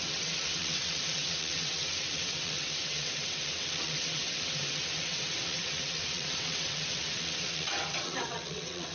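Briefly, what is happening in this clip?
Pumpkin cubes sizzling in oil in a metal kadai, stirred with a spatula.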